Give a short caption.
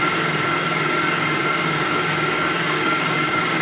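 Electric stand mixer whisking eggs at speed.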